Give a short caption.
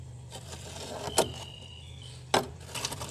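Freezer frost being bitten and chewed: a series of sharp, crisp crunches in irregular clusters, over a steady low hum.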